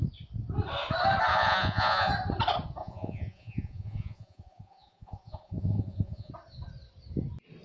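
A rooster crows once, a loud call lasting about two seconds that starts about half a second in, over low thumps and rumble.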